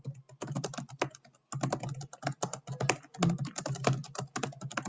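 Fast typing on a computer keyboard: a quick, dense run of keystrokes, broken by a short pause about one and a half seconds in.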